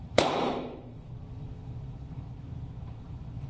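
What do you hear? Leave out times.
.22 Walther GSP target pistol shots heard from down by the targets, two of them.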